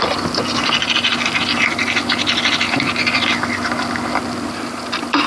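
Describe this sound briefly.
Manual toothbrush scrubbing teeth in irregular stretches, with a low steady hum underneath. A few sharp clicks stand out.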